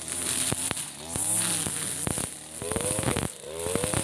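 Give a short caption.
Backpack brush cutter's engine running under load while cutting tall grass.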